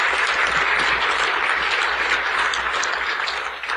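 Audience applause: many hands clapping steadily, thinning slightly toward the end.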